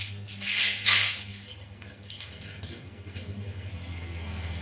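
Small plastic toys clattering and scraping on a tiled floor as a child rummages through a pile of them, loudest about a second in, with lighter ticks after, over a steady low hum.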